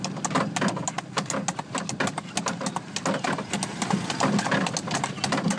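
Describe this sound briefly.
Horse's shod hooves clip-clopping steadily on a paved road as it pulls a cart, over a low steady hum.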